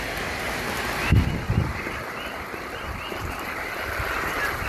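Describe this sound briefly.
Night chorus of coquí frogs, many small repeated chirping calls over a steady wet-night din.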